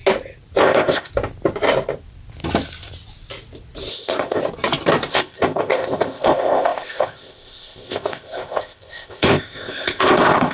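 Small plastic dollhouse furniture being handled and set down in a plastic Fisher-Price dollhouse: irregular light clicks and clatters of plastic on plastic, thickest near the end.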